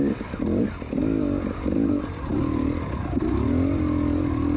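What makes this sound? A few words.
motorcycle engine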